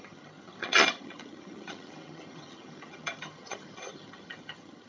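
A single sharp metallic clank about a second in, then a few light scattered clicks and ticks from a bolt and a cordless driver being fitted against an aluminum A-arm guard.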